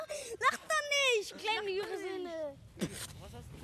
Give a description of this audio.
Wollankstraße 57A-D, Berlin - 'Beatbox Battle' von Toni und Roberto. Mitten in der Aufnahme wurde ich von Roberto, Toni und Tyson aufgegabelt, drei Jungs aus der Nachbarschaft. Wie sich herausstellte, waren zumindest zwei von ihnen äußerst talenierte Beatbox Artists, die sich angesichts des Mikrophons sofort in einen 'Beatbox Battle' stürzten. Wollankstraße 57A-D, Berlin - Beatbox battle by Toni and Roberto. In the course of recording I was interrupted by Roberto, Toni and Tyson, three teenagers from the neigbourhood. Two of them turned out to be astonishingly skilled beat box artists who immediately engaged in a 'beatbox battle'. [Hi-MD-recorder Sony MZ-NH900 with external microphone Beyerdynamic MCE 82]